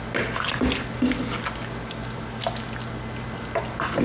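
Ladle stirring through a pot of chunky chicken stew: faint wet squelches of liquid and vegetables, with a few short light knocks of the ladle spread through.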